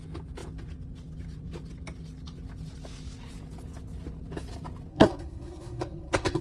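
Cardboard rear access cover of a refrigerator being flexed and pressed into place by hand: light scraping and tapping, a sharp knock a little past halfway, and a quick run of three knocks about a second later.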